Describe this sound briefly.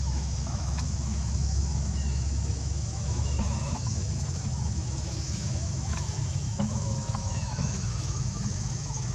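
Outdoor ambience in the trees: a steady high-pitched drone under a low rumble, with scattered short chirps and a few faint clicks.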